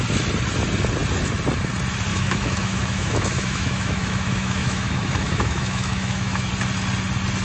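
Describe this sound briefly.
John Deere tractor's diesel engine running steadily while pulling a muck spreader across a field, with occasional knocks and clatter from the spreader as its beaters throw out muck.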